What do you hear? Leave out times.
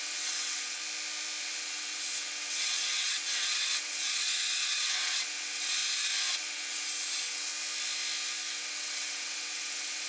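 Belt grinder running with a steady motor hum, a san mai knife blade ground against the abrasive belt in repeated scraping passes during shaping before heat treatment.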